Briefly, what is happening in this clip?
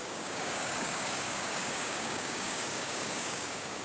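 Sea surf breaking and washing over a rocky shoreline in a choppy sea.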